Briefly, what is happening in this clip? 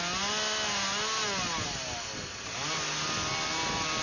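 Husqvarna two-stroke chainsaw running at high revs and cutting through branch-wood logs. The engine pitch sags and recovers several times as cuts load it and finish.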